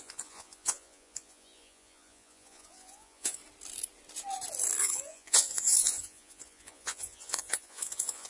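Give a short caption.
Scissors snipping through plastic-and-card toy packaging, with the wrapper crinkling and tearing, in short irregular snips and rustles.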